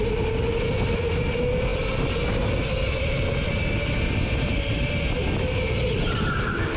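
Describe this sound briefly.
Go-kart at speed on a lap: the motor's whine rises and falls in pitch as it slows into turns and speeds up out of them, over a steady rush of wind on the microphone.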